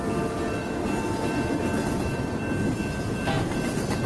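Freight train cars rolling past close by, their steel wheels rumbling and clattering on the rails, with faint steady high tones over the noise.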